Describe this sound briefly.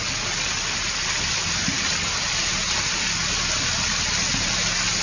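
A small waterfall pouring in a thin fall down a rock face.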